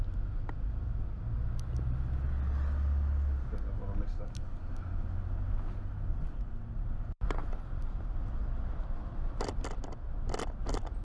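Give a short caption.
A London double-decker bus in motion, heard from its upper deck: a steady low engine rumble with road noise and body rattles.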